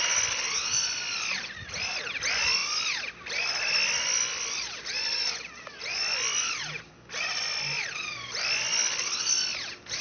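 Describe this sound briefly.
Electric motor and gears of a Tamiya Grasshopper RC buggy whining as the throttle is worked, the pitch rising and falling over and over with brief cut-offs.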